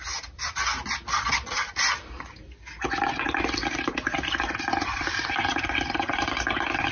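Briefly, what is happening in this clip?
Blowing through a straw into a bowl of soapy paint and water, with a steady rapid bubbling gurgle.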